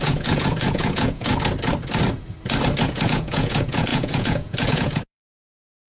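Typewriter typing: a quick run of key strikes with a brief pause about halfway through, stopping a little after five seconds in.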